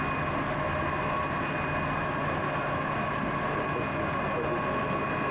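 SNCF 141R 840 steam locomotive and tender rolling slowly past, running light, with a steady hiss of steam and a thin, high, steady whine and no distinct chuffs.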